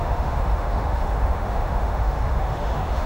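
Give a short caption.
Outdoor ambience: a steady low rumble under a rustling hiss.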